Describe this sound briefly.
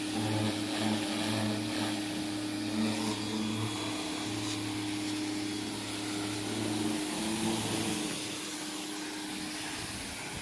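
A pressure washer running steadily with a constant hum, its wand spraying a hissing jet of water against a garage door and wall.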